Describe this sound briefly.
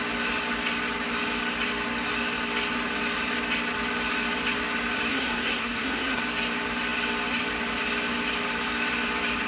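Home-movie film projector running: a steady motor whir with a constant hum under it.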